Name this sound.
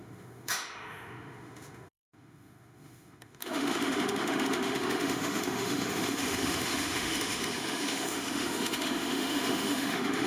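drill press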